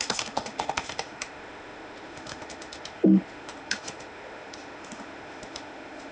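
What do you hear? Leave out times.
Typing on a computer keyboard.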